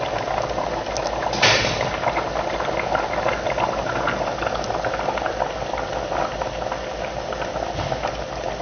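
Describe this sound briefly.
A pot of wild rice boiling on the stove: a steady bubbling.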